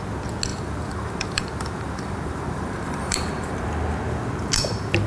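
A handful of separate light metallic clicks and taps as the parts of an aftermarket motorcycle rearset are handled and fitted together by hand, the sharpest click near the end.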